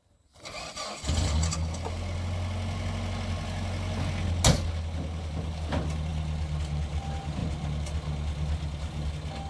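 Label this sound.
truck engine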